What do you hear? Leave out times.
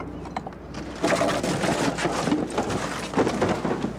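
Rubbish being rummaged through: plastic bags and litter rustling and crackling in quick, sharp bursts.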